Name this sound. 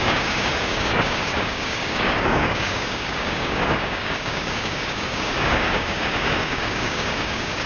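storm wind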